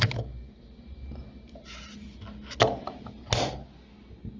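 Handling noise of small plastic objects: a few light clicks and a short rustle, the loudest click about three and a half seconds in.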